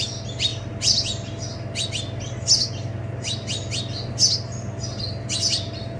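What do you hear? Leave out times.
House sparrows chirping, a fledgling begging while an adult male feeds it: repeated short, sharp chirps all through.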